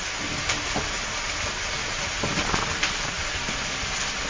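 Butterflied chicken breast frying in a pan: a steady sizzling crackle, with a few faint clicks over it.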